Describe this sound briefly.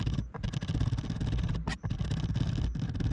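Kitchen knife rapidly chopping on a cutting board, mincing capers toward a paste, in quick irregular taps.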